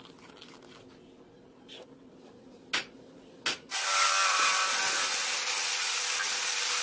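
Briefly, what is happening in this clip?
A few light taps and scratches.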